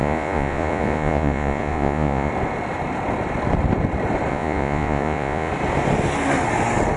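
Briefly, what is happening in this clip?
A small street motorcycle riding through town with wind rushing over the handlebar-mounted microphone.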